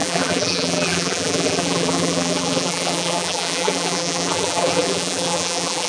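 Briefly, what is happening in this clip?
Outdoor background noise.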